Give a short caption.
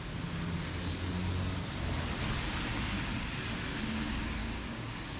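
Steady hiss of rain on a wet street while a minibus drives past on the wet road.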